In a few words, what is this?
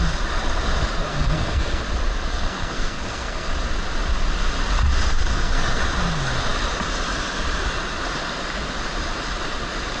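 river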